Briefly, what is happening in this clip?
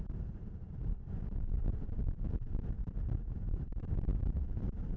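Heavy ocean surf breaking on a sandy beach.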